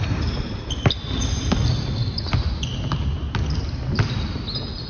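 Basketball dribbled on a hardwood gym floor: several sharp bounces, irregularly spaced, with sneakers squeaking on the court.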